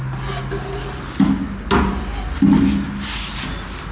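Three sharp wooden knocks, each with a short hollow ring, as an unfinished bağlama body is handled; the last is the loudest.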